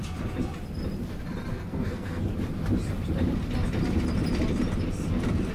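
Moving tram heard from inside the passenger car: a steady low rumble from wheels on rails, with scattered small clicks and rattles.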